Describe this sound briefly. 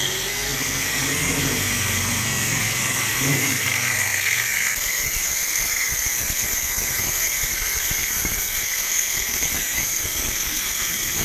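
Angle grinder with a cut-off disc spinning up and cutting into a steel tube, a steady high whine over the grinding.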